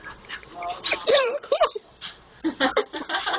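People's voices, with one high voice gliding up and down in pitch about halfway through, the loudest moment.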